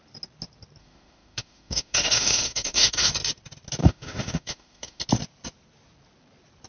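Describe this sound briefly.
Scratching and rustling from a ferret and a kitten at play, with light clicks and two longer bouts of scrabbling and rustling, one early and one late.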